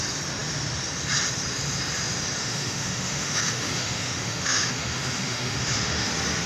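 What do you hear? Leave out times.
Oxy-acetylene gas welding torch hissing steadily on a steel car-seat frame while filler rod is fed in.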